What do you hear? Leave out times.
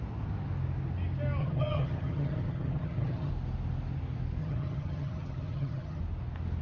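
Steady low engine drone.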